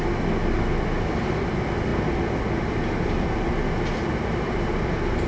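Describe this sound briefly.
Steady low rumble and hum of a ship's engines and machinery, heard from inside the vessel behind glass.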